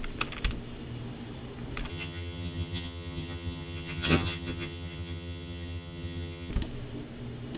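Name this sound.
computer keyboard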